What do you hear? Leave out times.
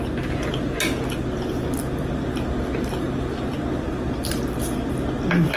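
Close-up eating sounds: faint chewing and mouth noises with a few soft clicks.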